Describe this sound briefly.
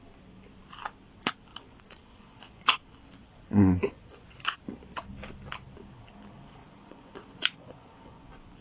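A person chewing a mouthful of pepperoni pizza.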